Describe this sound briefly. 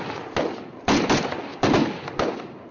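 Small-arms gunfire: a rapid, uneven string of loud rifle shots, single and in short bursts, each ringing out in an echo.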